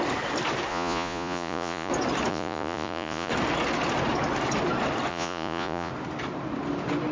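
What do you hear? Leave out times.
Restored 1909 tram's running noise from inside its wooden car, the wheels on the rails and the motors, with a few knocks early on.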